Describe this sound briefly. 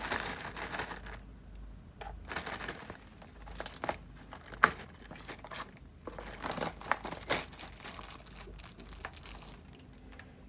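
Irregular small clicks and crinkly rustling: wooden chopsticks picking at sticky natto in a thin clear plastic dish, the dish flexing and rustling on a cloth bag.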